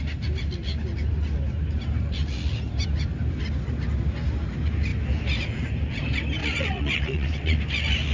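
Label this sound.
gull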